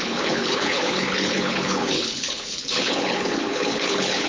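Water running into a bath with some splashing; the flow sound dips briefly a little past halfway, then comes back.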